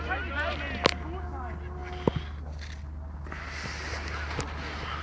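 Players shouting during a football match, with a sharp thud of the ball being kicked about half a second in and a smaller knock a second later, over a steady low wind rumble on the microphone.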